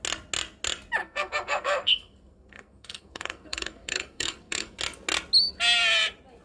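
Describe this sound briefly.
A Javan myna singing in full voice: runs of sharp clicks and harsh chatter broken by a few short whistles, in bursts with brief pauses between.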